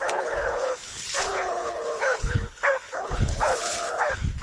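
Hunting dogs baying at a wild boar held at bay: continuous barking in long, repeated calls with short breaks between them. A few low thumps come in the second half.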